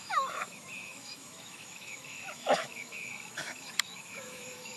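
Two short falling animal calls, about a second and about two seconds in, the second the loudest, over a steady high insect hum, with a few light clicks after the second call.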